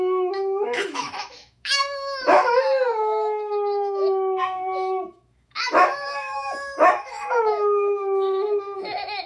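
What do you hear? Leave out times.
A husky howling in three long, drawn-out 'talking' howls, each sliding slightly down in pitch as it ends, with short yips in the gaps between them.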